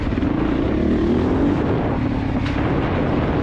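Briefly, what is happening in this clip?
Off-road dirt bike engine heard from on board, revving up and down continuously as the rider works the throttle on a rough trail.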